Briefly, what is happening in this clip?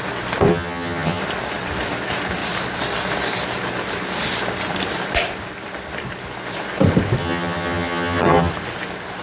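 Cabbage soup boiling gently in a nonstick pan, a steady low bubbling hiss.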